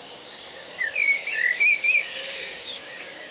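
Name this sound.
bird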